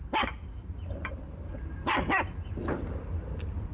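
Puppies giving short, sharp barks: one just after the start, two in quick succession a little after two seconds, and a fainter one near three seconds.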